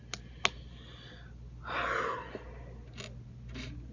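Plastic Lego pieces clicking as they are handled and pressed together: several sharp, separate clicks spread through, with a short breathy rush about one and a half seconds in, over a low steady hum.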